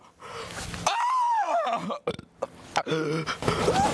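A man's pained, wordless cries: a drawn-out moan that rises and falls in pitch about a second in, followed by lower groaning sounds near the end.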